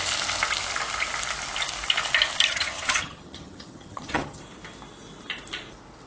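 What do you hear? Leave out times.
Batter-coated perilla leaf deep-frying in oil at about 180°C in a fryer's wire basket.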